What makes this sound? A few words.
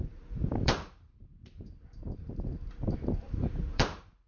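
pistol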